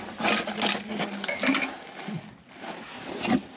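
A person crawling along a narrow concrete pipe tunnel over loose rubble: irregular bursts of scraping, shuffling and the rattle of stones shifting under hands, knees and clothing.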